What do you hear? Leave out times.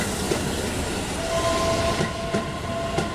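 Keihan 3000-series electric train passing through without stopping, rolling through the points.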